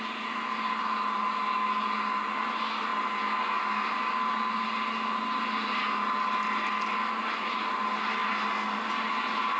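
Small electric motor of a scratch-built N gauge model track tamper whirring steadily with a high whine as it creeps along the track.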